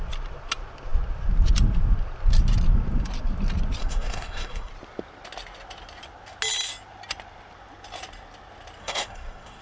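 Stainless-steel panels of a small folding wood stove, the Fire Trough Mini, clicking and clinking as they are handled and slotted together, with one louder metallic scrape just past halfway. Low rumble of handling at first.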